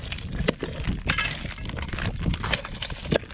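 Heavy-duty 4140 steel ice chisel striking and breaking chunks of lake ice: a series of sharp cracks and glassy clinks.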